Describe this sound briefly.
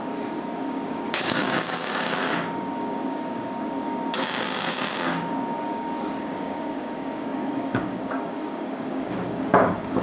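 MIG wire-feed welder laying two short tack welds on steel rebar, each a loud crackling, sizzling hiss of the arc.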